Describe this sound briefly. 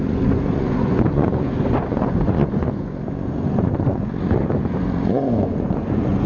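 Honda CBR1000RR inline-four through a Hot Bodies Racing megaphone exhaust.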